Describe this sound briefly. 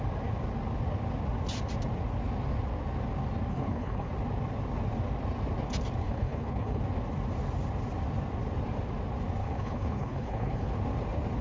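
Paint spray booth air handling running, a steady low rushing noise, with a few short clicks scattered over it.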